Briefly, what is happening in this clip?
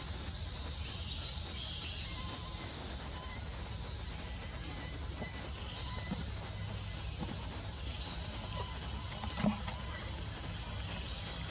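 Steady high-pitched drone of insects in the forest, with a few short sharp clicks on top.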